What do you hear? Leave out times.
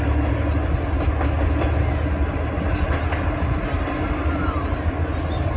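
V/Line N class diesel locomotive running in the distance with a low steady rumble.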